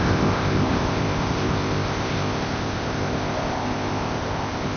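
Steady, even rushing noise of open-air ambience, with no distinct events and no change in level.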